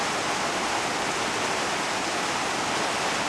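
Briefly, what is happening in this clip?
Heavy rain pouring steadily onto broad tropical leaves, an even hiss of downpour.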